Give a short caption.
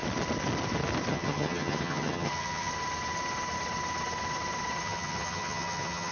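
Steady helicopter engine and rotor noise heard from aboard the helicopter, with a constant high turbine whine over the rush.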